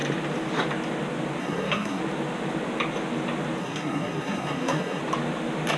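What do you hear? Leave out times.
Scattered light clicks and taps of hand tools and parts being handled on an engine, irregularly spaced.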